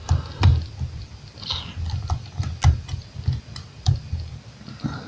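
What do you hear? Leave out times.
Lock pick working the pins of a pin-tumbler lock cylinder under tension: a run of small, irregular metallic clicks and ticks as the pins are lifted and spring back, with soft low bumps from the tools being handled.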